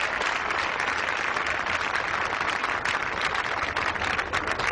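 Crowd applauding steadily, a dense wash of clapping with separate claps standing out more toward the end.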